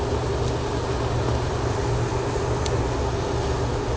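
Steady low hum and airy hiss of grow-tent ventilation running, with two faint light clicks from pruning scissors, about a second in and near three seconds.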